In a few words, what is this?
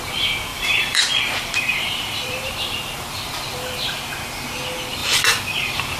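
spoon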